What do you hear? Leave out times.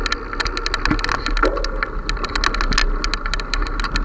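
Handling and mount noise from a camera moving along a bumpy forest dirt path: a steady low rumble with frequent rattles and knocks.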